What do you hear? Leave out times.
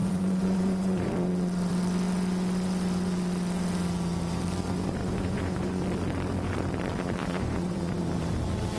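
DJI Phantom 2 quadcopter's four electric motors and propellers buzzing steadily in flight, picked up by its onboard camera, with wind on the microphone.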